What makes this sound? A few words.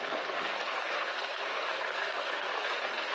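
stream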